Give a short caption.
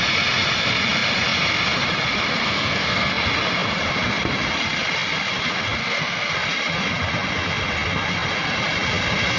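Steady loud roar of the flooded Swat River rushing through the valley, with no single crash standing out from it.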